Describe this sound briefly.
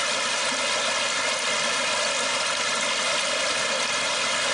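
River water running steadily over rocks and gravel in the shallows.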